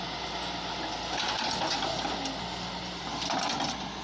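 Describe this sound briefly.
Doosan DX140 wheeled excavator's diesel engine running steadily under load as the bucket scrapes and levels soil.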